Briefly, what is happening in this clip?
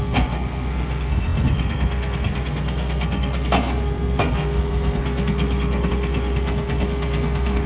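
John Deere 314G skid steer's diesel engine running steadily with a constant whine over it as the machine drives and raises its loader arms.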